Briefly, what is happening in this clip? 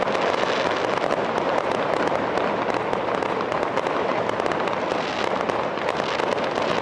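Fireworks display: a dense, continuous crackle and rumble of aerial shells bursting over a burning pyrotechnic waterfall.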